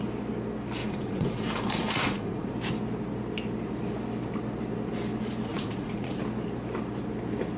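Close eating sounds of crispy fried pickle chips: two sharp crunches about one and a half seconds in, then faint chewing and small clicks over a low steady hum.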